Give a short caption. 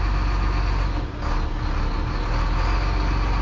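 Chenglong truck's diesel engine running steadily at low revs, heard from inside the cab while the truck slowly reverses a loaded flatbed trailer. There are a few brief knocks along the way.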